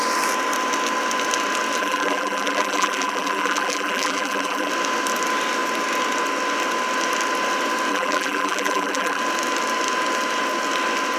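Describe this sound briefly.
Forge blower forcing air into a freshly lit coal fire.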